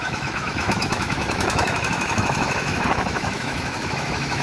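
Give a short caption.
Diesel engines of a wooden river trawler and a passenger launch running steadily side by side, with people's voices calling over them.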